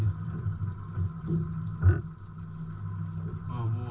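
Fishing boat's engine running with a steady low drone, and a single sharp knock about two seconds in.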